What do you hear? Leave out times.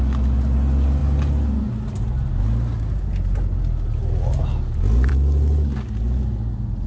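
Jeep engine running under load on a rough trail, the revs rising and falling several times, with scattered knocks and clicks over a heavy low rumble.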